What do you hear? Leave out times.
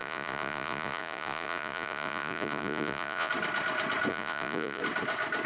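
Kubota single-cylinder diesel engine of a two-wheel walking tractor running under load, a fast, steady knocking beat, while it pulls a trailer loaded with rice sacks.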